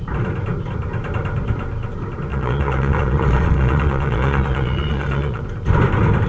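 Wind buffeting the camera microphone: a loud, uneven low rumble that surges again about five and a half seconds in.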